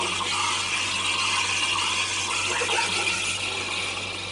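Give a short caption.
Panarello steam wand of a Gaggia Gran Prestige espresso machine frothing milk in a stainless steel pitcher: a steady hiss with a few brief squeaks.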